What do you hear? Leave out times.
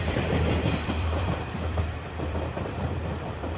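Anpanman Torokko diesel train approaching and passing.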